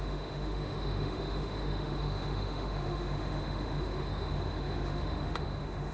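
Induction cooktop running under a simmering pot, a steady hum with a thin high-pitched whine over it. A light click and a short knock about five and a half seconds in.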